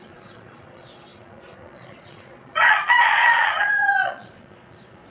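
A rooster crows once, about two and a half seconds in: one drawn-out crow of a second and a half that drops in pitch at the end.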